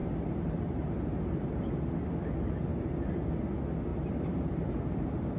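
Steady cabin noise of a Boeing 737-400 in cruise: the low drone of its CFM56-3 engines mixed with the rush of airflow, unchanging throughout.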